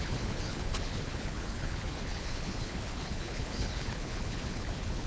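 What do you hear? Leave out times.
A flock of finches in a bare tree gives scattered, faint, short high chirps over a steady low rumble.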